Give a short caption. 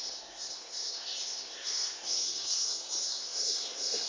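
Birds chirping.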